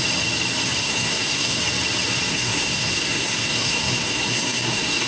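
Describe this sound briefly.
Metalworking lathe running at a steady speed with the chucked back plate spinning.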